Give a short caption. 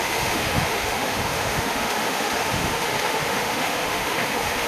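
Shallow rocky stream rushing over stones and small cascades: a loud, steady rush of water.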